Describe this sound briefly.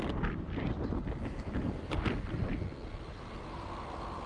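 Wind rumble on the microphone of a camera riding along on a bicycle, with street traffic and road noise.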